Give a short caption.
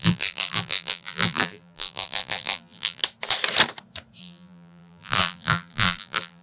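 Plastic building bricks snapping together as pieces are pressed into place: a few separate clicks.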